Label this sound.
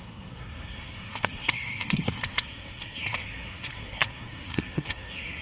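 animal call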